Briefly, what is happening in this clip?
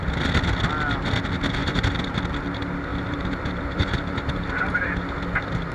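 Jet boat engine running at speed, its pitch dipping and rising a few times as the throttle changes, over a steady rush of noise from the boat moving through the water.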